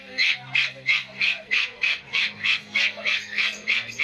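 A white, yellow-crested cockatoo giving a long run of short, harsh calls, evenly spaced at about three a second.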